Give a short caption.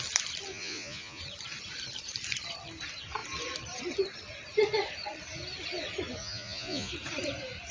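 Outdoor ambience with birds calling now and then in short, scattered calls.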